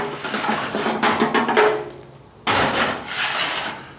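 Hands working on a kerosene bullet heater's metal parts while hooking up its air line: irregular clattering and knocks, then a sudden louder scraping noise about two and a half seconds in.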